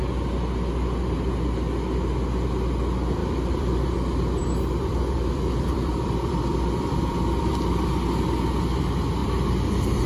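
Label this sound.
fire engine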